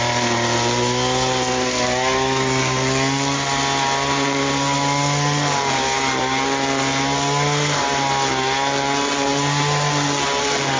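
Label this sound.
string trimmer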